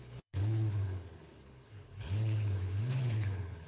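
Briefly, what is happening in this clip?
Ferrari sports car engine being revved over and over.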